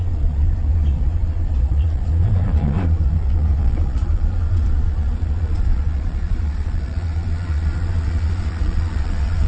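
Steady low engine and road rumble heard from inside a moving bus's cab, with a brief louder swell about two seconds in.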